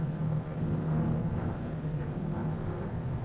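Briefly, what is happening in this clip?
Grumman F8F Bearcat's radial piston engine and propeller in flight: a steady low drone that holds at a fairly even level.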